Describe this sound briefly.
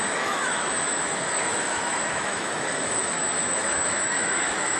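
Steady, even din of a large indoor amusement arcade while a robot-arm ride swings its rider, with a thin constant high whine over it.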